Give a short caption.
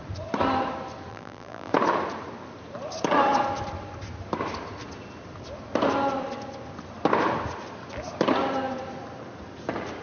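A long tennis rally on an indoor hard court.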